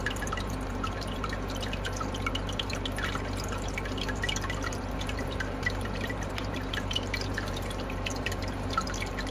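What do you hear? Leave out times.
Small tabletop resin water fountain running: water trickling from a spout and dripping into a shallow basin in many small, quick drips, over a steady low hum.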